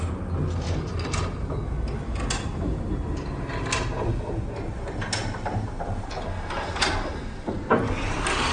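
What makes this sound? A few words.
mechanical clicks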